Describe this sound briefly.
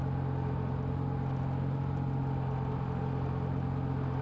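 Tractor engine running at a steady speed with a constant low hum, pulling a rear grading blade through soft soil.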